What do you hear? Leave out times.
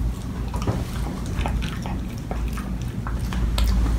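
Shiba Inu chewing a piece of cake.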